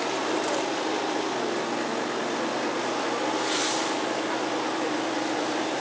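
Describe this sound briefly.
An engine running steadily at idle.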